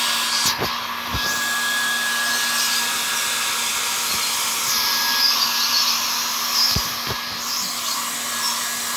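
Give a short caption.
Hair dryer blowing steadily, with a constant whine over its airflow noise.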